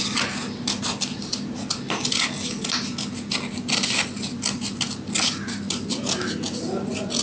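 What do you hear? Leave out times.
Scissors snipping through orange paper: a run of short, irregular snips as a round shape is cut out.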